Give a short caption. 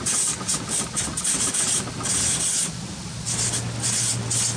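Marker pen writing on a board: a run of short scratchy strokes as a line of words is written.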